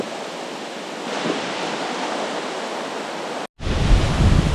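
Steady wash of ocean surf, a hiss with no distinct strokes. Near the end it cuts off suddenly for a moment, then a louder low rumble comes in.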